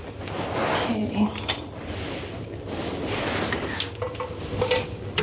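Rustling of plastic and braided steel water-supply hoses being handled, with a few light metallic clicks from the hose fittings, as a bidet's hose is fitted to a toilet's water connection.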